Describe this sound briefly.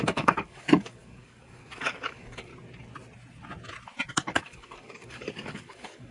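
Scattered bench handling noises during a woodworking glue-up.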